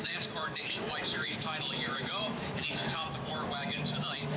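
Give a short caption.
The V8 engines of a pack of NASCAR Camping World Series race trucks running steadily at caution pace on a dirt oval.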